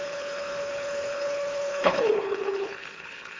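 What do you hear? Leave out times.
Small DC motors of a toy borewell drilling rig and its mini water pump running.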